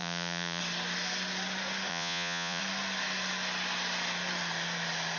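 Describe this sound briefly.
Super stock pulling tractor's engine running at full power under the load of the sled, one steady note sagging slowly lower.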